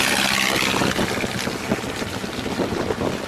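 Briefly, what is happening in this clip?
Wind rushing over the microphone in an open Model T Ford at road speed, over engine and tyre noise.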